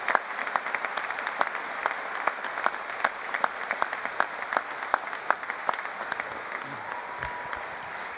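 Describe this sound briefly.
Audience applauding.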